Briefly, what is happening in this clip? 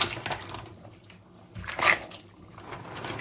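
Live mussels scooped by hand out of a plastic basin of water and dropped into a pot of boiling broth: water sloshing and splashing in three main swishes.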